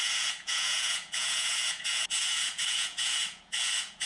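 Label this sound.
spray gun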